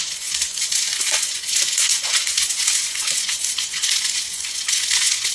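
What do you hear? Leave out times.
Künefe of shredded kadayıf pastry frying in its metal künefe pan on the stovetop: a steady crackling sizzle with many fine ticks.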